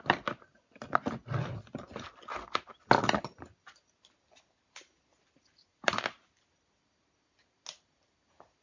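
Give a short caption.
Metal screws clicking and rattling in a plastic screw case as they are picked out and handled, in irregular short bursts with gaps between them.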